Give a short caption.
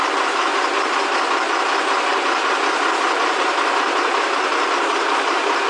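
Truck-mounted hydraulic crane running steadily as it lifts a boat: the truck's engine and crane hydraulics working with a continuous mechanical drone.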